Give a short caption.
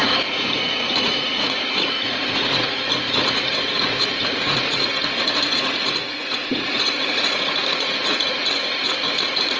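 Electric hand mixer creaming butter and sugar in a glass bowl.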